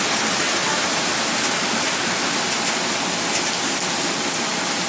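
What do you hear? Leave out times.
Steady rain falling, a constant hiss with scattered sharp ticks of single drops striking close by.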